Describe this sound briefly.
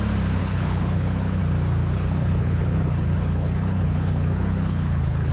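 Can-Am Outlander 1000 ATV's V-twin engine running under way.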